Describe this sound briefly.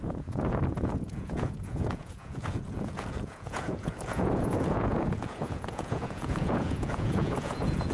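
A horse galloping cross-country over grass, its hoofbeats heard close up through a rider's helmet camera, with wind rushing over the microphone.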